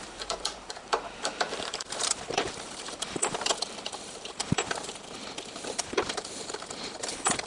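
Scattered light metallic clicks and clinks, about seven over the several seconds and the sharpest about two and a half seconds in, as the already-loosened valve cover bolts of a golf cart engine are spun out by hand and lifted off.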